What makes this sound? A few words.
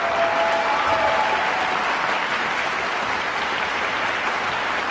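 applause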